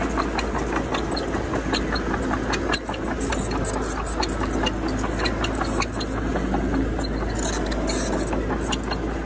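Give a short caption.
Diesel engine of earthmoving machinery running steadily under a constant rattle of small clanks.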